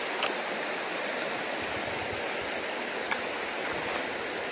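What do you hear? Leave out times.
Erang River running over shallow rapids and a pebble bed: a steady rushing of water.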